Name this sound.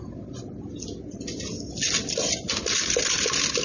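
aluminium foil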